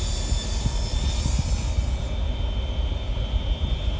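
Table saw running, its blade ripping through a scrap of plywood to trim one end square. The high, hissing cutting noise stops about two seconds in, and the saw then runs on free.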